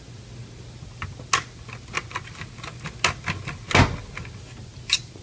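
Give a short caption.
Irregular small metallic clicks and taps as screws are driven by hand with a screwdriver into the sheet-metal chassis of a BMW CD53 car CD player.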